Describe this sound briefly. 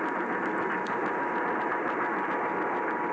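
Portable AM radio on a weak 1140 AM signal, giving loud, steady static hiss. Faint steady tones come through beneath it.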